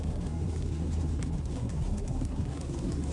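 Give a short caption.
Car driving on the road: steady road and engine noise.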